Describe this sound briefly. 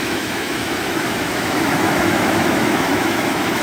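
Small sea waves breaking and washing up over a sandy beach, a steady surf that swells and eases in slow surges.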